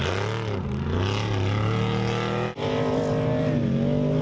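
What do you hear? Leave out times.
Off-road trucks' engines revving and running in a run of short clips, with people's voices and shouts over them.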